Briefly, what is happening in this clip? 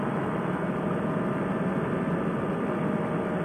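Fresh Breeze Monster paramotor engine and propeller holding a steady cruise throttle in flight, a constant drone mixed with rushing air.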